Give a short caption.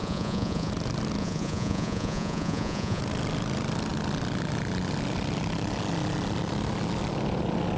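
Minibike's small gasoline engine running steadily.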